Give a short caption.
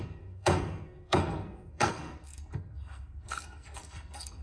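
Metal socket tools working the driveshaft-to-pinion-flange bolts.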